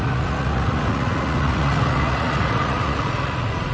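A steady low machine hum, even throughout, with no clear knocks or splashes.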